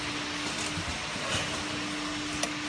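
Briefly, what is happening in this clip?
Automatic multi-head bottle filling machine and its conveyor running.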